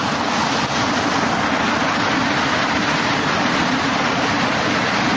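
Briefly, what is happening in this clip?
Steady rush of water pouring and churning down the stepped concrete weirs of a fish ladder.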